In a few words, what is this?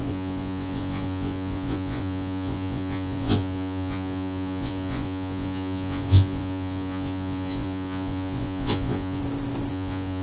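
screwdriver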